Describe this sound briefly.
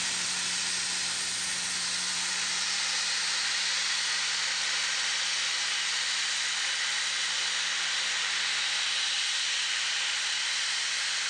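Loud, steady hiss from a train standing at the platform, starting suddenly and holding unbroken, over a low steady hum.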